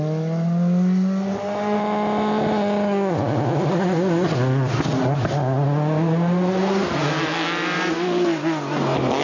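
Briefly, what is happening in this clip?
Rally car engines revving hard and accelerating, the pitch climbing and falling back again and again through the gear changes, with several cars heard in turn, among them a Škoda Fabia WRC and a Peugeot 205 Turbo 16.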